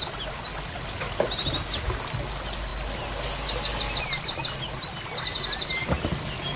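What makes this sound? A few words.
birds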